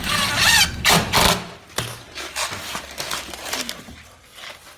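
A cordless drill-driver's motor briefly whirs, its pitch rising and falling, followed by two sharp knocks just over a second in. After that there are only faint handling sounds.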